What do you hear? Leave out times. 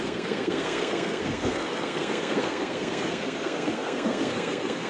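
Small mountain trout stream running high and fast after heavy rain, its water rushing steadily over rocks and riffles.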